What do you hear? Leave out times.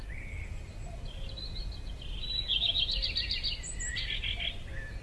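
Songbirds chirping over a steady low rumble of outdoor background noise.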